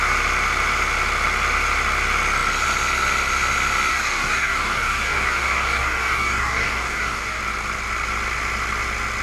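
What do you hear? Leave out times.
Camera drone's electric motors and propellers whining steadily.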